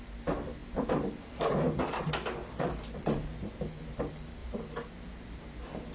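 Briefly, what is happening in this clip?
A dog forcing its way through a small pet door: the flap and its frame knock and clatter over and over as the dog pushes through.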